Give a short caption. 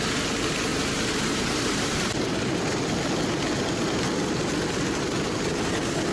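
Small engine of a motorized snow towing unit running steadily as it pulls a loaded sled across the ice.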